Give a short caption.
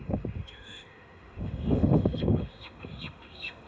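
Gulls calling: scattered short, high calls.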